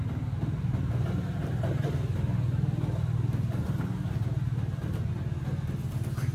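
Steady low hum of a running engine, holding at an even level.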